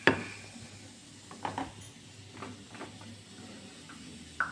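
Kitchenware clinking and knocking while spice powder is spooned over prawns in a plastic bowl: one sharp clink just after the start, then several lighter knocks, over a steady faint hiss.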